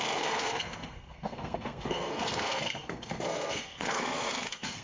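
Pneumatic wheel gun rattling in short bursts as it runs a race car's wheel nut, with a sharp new burst about four seconds in.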